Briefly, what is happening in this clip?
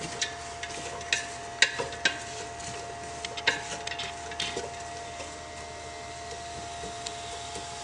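Onions and green chillies frying in an open pressure cooker, stirred with a wooden spatula that scrapes and knocks against the metal pot.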